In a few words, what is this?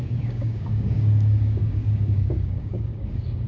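cat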